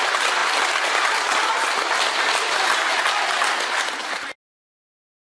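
Audience of children and adults applauding, a dense steady clapping that cuts off suddenly about four seconds in.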